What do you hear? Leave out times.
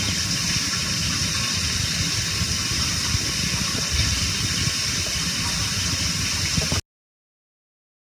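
Kitchen tap running cold water into a bowl to cool a hard-boiled egg.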